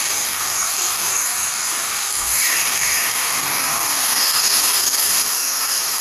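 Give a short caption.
Angle grinder with a cutting disc cutting through a rusty steel exhaust pipe, its motor pitch wavering as the load changes.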